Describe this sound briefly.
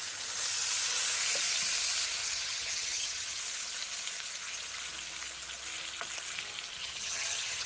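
A whole nenue (Hawaiian rudderfish) sizzling steadily as it pan-fries in hot oil in a skillet.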